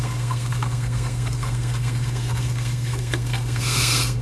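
Razor scraping across a lathered scalp in faint short strokes, over a steady low hum. A short hiss comes about four seconds in.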